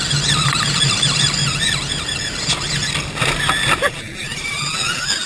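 Electric drive motors and gearboxes of radio-controlled rock crawler trucks whining, the pitch wavering up and down with the throttle as they climb. A sharp knock comes about half a second in and a louder one a little past the middle.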